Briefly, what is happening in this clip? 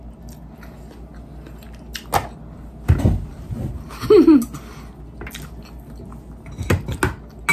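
Close-up eating of noodles: chewing and mouth sounds, with several short, louder slurps and clicks scattered through.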